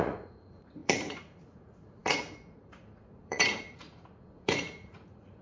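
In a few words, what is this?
ice cubes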